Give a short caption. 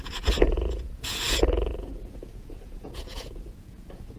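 Hand screwdriver turning a screw into the sheet-metal cabinet of a front-load washer: scattered scrapes and small clicks of metal on metal.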